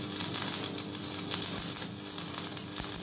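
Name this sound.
arc welder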